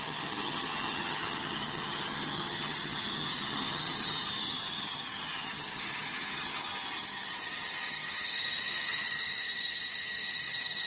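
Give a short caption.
L-39 Albatros jet trainer's turbofan running loud and steady as the jet rolls along the runway, its whine gliding up and down in pitch.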